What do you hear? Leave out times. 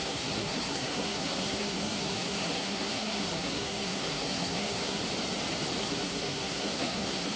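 Turbulent river water rushing out through the open sluice gates of a movable weir: a steady, even rushing noise.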